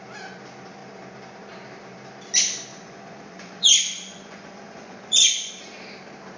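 Baby monkey crying out three times, about a second and a half apart, in short high-pitched cries that start sharply and trail off, over a steady background hum.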